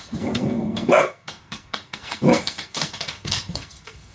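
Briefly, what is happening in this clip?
A 3-month-old bullmastiff puppy barking in play at a push broom, about half a dozen sharp barks with a couple of longer, lower growls between them.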